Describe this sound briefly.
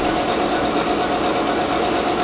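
Steady machine-like background hum carrying a constant mid-pitched tone, with a few faint ticks.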